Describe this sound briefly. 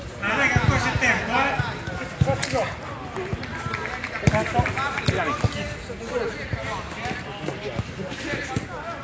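Players' voices calling out on a five-a-side pitch, mixed with the occasional dull thud of a football being kicked.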